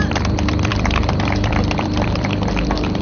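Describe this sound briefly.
A steady low hum with faint, scattered light clicks, after the tail of a voice fades in the first moment.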